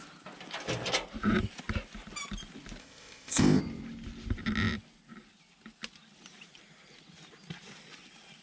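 Hound pups yelping and whining as they scramble off a wooden pickup tailgate, with scattered knocks and one loud thump about three and a half seconds in.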